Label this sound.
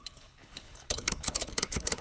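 ratchet strap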